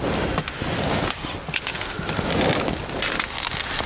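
Close rustling and scraping of hands and clothing handling a small caught fish and its jig, with a few short sharp clicks.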